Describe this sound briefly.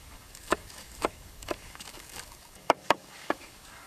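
Kitchen knife chopping spinach leaves on a cutting board.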